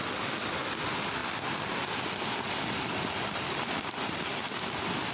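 Muddy floodwater rushing through a stream channel and over a bridge: a steady, unbroken rush of water noise.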